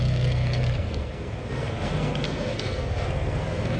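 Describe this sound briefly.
ATV (quad bike) engine running as it rides over sand, its pitch and level rising and falling with the throttle.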